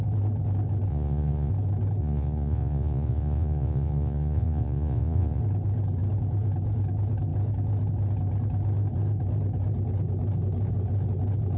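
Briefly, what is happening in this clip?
A Camaro SS's 5.7 L LS1 V8, fitted with a BTR Stage 1 cam, long-tube headers and a true dual exhaust, starts and runs at a loud, steady idle.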